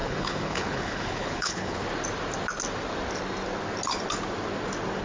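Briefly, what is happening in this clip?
Plastic vacuum cupping cups clicking and clattering as they are taken off the back and packed into their box.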